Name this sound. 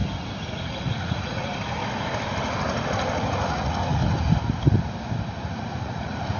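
vehicle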